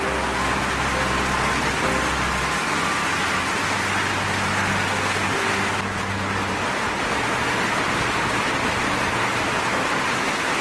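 Heavy rain pouring down steadily on a pond and surrounding foliage, a loud even hiss. It cuts off abruptly near the end.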